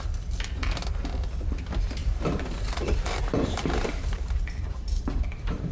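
Steady low hum of a submarine's interior machinery, with scattered rustling, shuffling and small clicks of men moving about in the cramped space.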